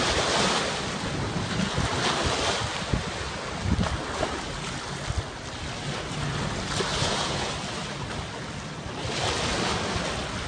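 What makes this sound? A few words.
waves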